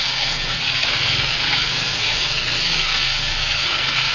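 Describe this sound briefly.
Chicken leg pieces sizzling steadily in hot oil in an aluminium karahi, being fried to light golden.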